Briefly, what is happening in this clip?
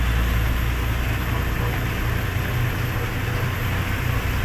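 Loaded sand lorry's diesel engine running steadily at road speed, with tyre and road noise, heard from inside the cab as a steady low drone.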